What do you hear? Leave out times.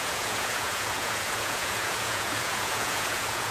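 Small rocky forest creek rushing steadily over stones and little cascades.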